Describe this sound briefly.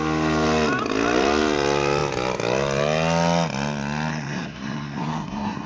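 Engine and propeller of a large-scale 3D aerobatic RC plane, throttled up and down hard so the pitch keeps swooping up and falling away.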